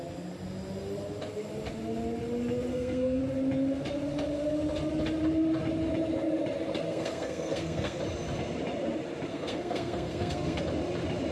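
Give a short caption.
A Queensland Rail electric suburban train pulling away.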